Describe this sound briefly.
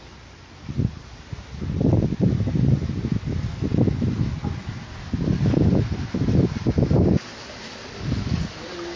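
Wind buffeting the camera microphone in irregular low rumbling gusts.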